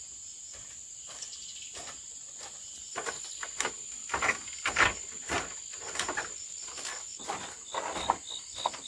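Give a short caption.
Insects chirping outdoors.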